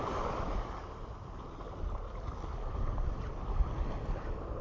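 Small waves washing in over seaweed-covered rocks, with wind gusting on the microphone. The wash fades about a second in, and the wind rumble picks up after about two seconds.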